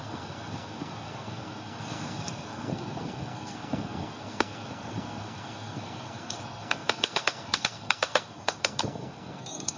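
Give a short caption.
Steady low hum.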